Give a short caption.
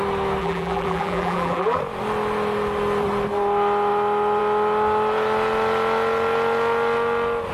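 2006 Lamborghini Gallardo's V10 engine through a Fabspeed aftermarket exhaust, heard while driving at highway speed: a steady, loud exhaust note whose pitch rises and falls gently, broken by a few brief dips.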